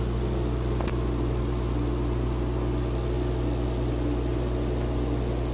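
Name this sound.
hum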